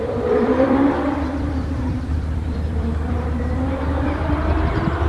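The Empire Wraith hill-climb car's Suzuki GSX-R1000 inline-four motorcycle engine revving hard at a distance. Its note rises, dips about two seconds in as it changes gear, then climbs steadily again.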